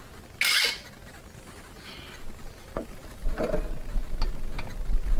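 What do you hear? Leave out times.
Hand tools working on a car's front brake caliper.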